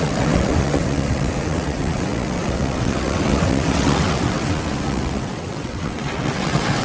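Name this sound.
ocean waves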